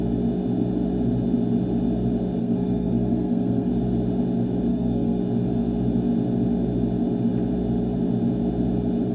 Sound effects > Objects / House appliances
MACHAppl Brazil-Machines, Appliances, Refrigerator, fridge, Hum, Buzz, Light frequency, Interior, Apartment, Rio de Janeiro, Zoom H6, contact mic BF mono
Sound recorded on Zoom H6 with a handmade contact microphone of a refrigerator at night, approximately 1 a.m. There's a high frequency and a strong hum, both constant noises.